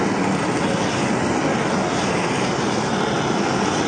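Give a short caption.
Handheld kitchen blowtorch flame running steadily, searing Wagyu beef nigiri (aburi style).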